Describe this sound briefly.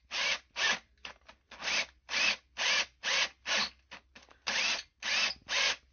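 Cordless drill with a 24 mm hole saw cutting into the metal top of a kerosene burner's brass fuel tank.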